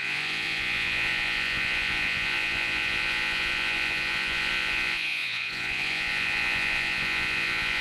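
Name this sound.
brush cutter engine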